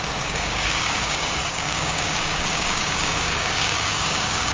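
Potato smiley snacks deep-frying in hot oil in a kadhai: a steady sizzle that cuts off abruptly about four seconds in.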